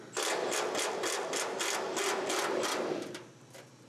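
Air ratchet running in short rapid strokes with a hissing air exhaust, loosening the hood hinge bolts so the hood can be realigned. It runs for about three seconds and stops shortly before the end.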